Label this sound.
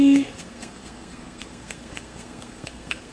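finger snapping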